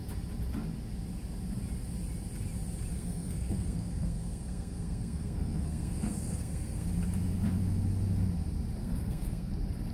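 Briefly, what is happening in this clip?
Inside a car driving slowly: a steady low rumble of engine and tyres.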